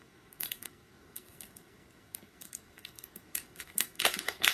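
Plastic screw cap on a drink bottle being twisted open by hand: a few faint clicks, then a quick run of louder cracking clicks near the end.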